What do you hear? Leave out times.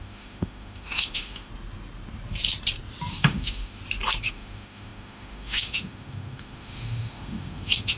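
Kitchen scissors snipping soft roasted eggplant into small pieces, the blades closing with a dozen or so short, sharp clicks at uneven intervals.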